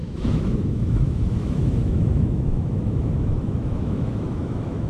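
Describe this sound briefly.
Surf breaking and washing up the beach, with wind buffeting the microphone.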